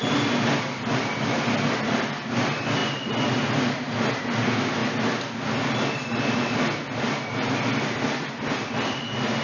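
Marching drums of a folkloric march company start suddenly, less than half a second in, and keep playing a loud, continuous rattling roll.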